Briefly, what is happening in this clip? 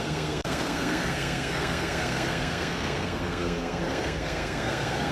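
Several quad ATV engines racing together, a loud, steady buzzing drone that wavers as the riders rev through the turns.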